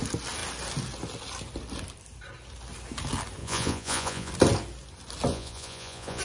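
Plastic wrapping and a thin foam packing sheet rustling and crinkling as they are pulled out of a cardboard box, in irregular handfuls, with the loudest crackle about four and a half seconds in.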